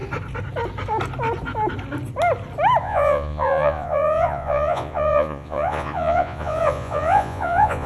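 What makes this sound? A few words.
puppy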